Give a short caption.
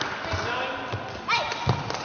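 Badminton rally: sharp racket strikes on the shuttlecock at irregular intervals.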